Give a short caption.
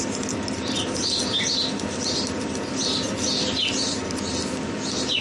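Polishing steel rubbed over a hammered precious-metal band, squeaking as it burnishes the high points and edges.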